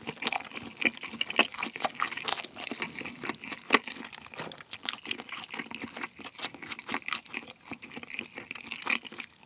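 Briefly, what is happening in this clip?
Close-miked chewing and crunching of a Mom's Touch Incredible Burger, a fried chicken thigh patty burger with egg and ham, its crisp fried coating crackling between the teeth.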